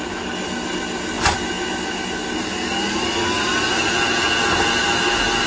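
A 1980s Oster Regency Kitchen Center stand mixer's motor is running, its beaters turning through mashed potatoes in a glass bowl. About two and a half seconds in, the motor's pitch glides up and it gets louder as the speed dial is turned up. A single sharp clink comes a little under one and a half seconds in.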